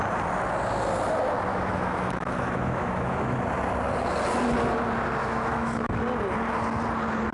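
Busy road traffic: cars and a truck passing close by without a break, with a steady engine hum under the tyre noise.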